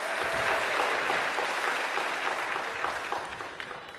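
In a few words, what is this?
applause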